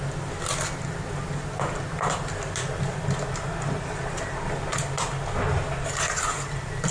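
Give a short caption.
Metal spoon stirring a thick mawa and mango-pulp mixture in a stainless steel bowl, with irregular clinks and scrapes of spoon against the bowl.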